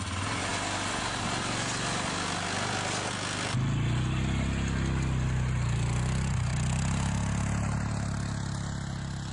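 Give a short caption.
A few scraping knocks of snow shovelling.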